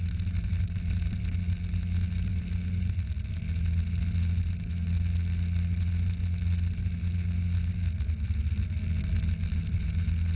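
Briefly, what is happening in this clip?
Engine of a road vehicle driving along a street, under a heavy low rumble. Its pitch climbs slowly and drops back several times.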